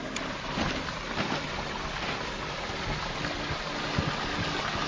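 Water running down a rocky stream and spilling over small waterfalls into a pond: a steady rushing splash, with a faint low hum that comes and goes underneath.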